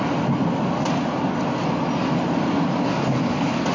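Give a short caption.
Steady rushing wind noise buffeting the microphone in a snowstorm, with a couple of faint clicks.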